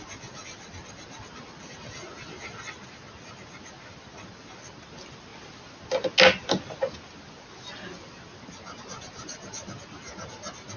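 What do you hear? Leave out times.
Crayon scribbling on a paper worksheet.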